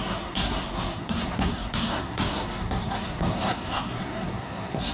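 Chalk writing on a chalkboard: a string of sharp, irregular taps and short scratches as the words are written out.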